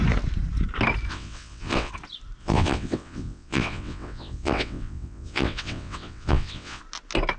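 A hand tool chopping into a packed earth and rock cave wall: repeated sharp strikes, about one a second, some with a crumbling scrape after them.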